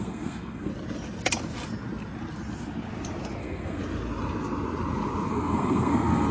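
A car driving past on the road, its noise building steadily over the second half and loudest near the end. A single sharp click sounds about one and a half seconds in.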